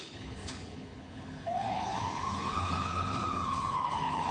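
An ambulance siren wailing once, rising and then slowly falling in pitch, over a low engine rumble, played over a hall's loudspeakers. A sharp click comes at the very start.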